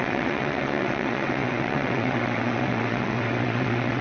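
Steady room noise: a low, even hum with a faint hiss underneath, unchanging throughout, with no other events.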